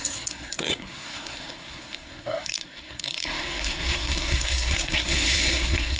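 Fishing reel being cranked to wind in the line, a continuous whirring with many small clicks, starting about halfway through. A single sharp click a little before a second in.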